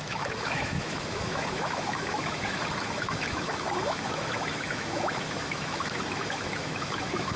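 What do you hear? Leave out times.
Water gurgling and rushing along the hull of a Hobie Adventure Island sailing kayak under way.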